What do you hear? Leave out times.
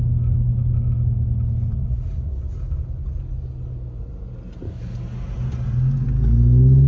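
Car interior road noise while driving on snow-covered streets: a steady low engine and tyre rumble.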